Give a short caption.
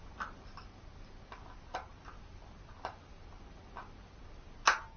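Clicks and clacks of hands loading cartridges into an A!CTION C96 Red9 cap-firing model gun.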